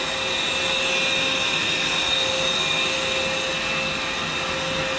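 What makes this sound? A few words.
wet dry vacuum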